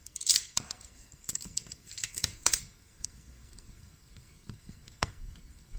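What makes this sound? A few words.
kindling fire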